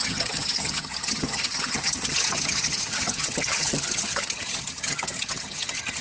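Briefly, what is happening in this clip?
Water splashing and trickling as fish are scooped out of a trap with a hand net and tipped onto a tray, with many small wet slaps and clicks.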